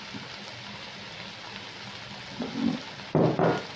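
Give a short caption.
Chopped onion and chili sizzling steadily in a granite-coated wok.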